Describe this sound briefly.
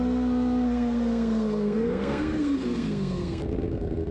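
Honda CBR600 F4i inline-four engine revving.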